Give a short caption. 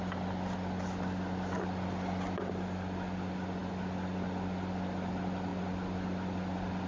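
Steady low machine hum with a faint hiss under it, broken by a few light clicks.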